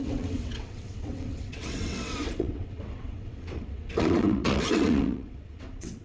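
Cordless drill driving screws into a cabinet panel: a short run of the motor about two seconds in, then two louder, longer bursts about four and five seconds in.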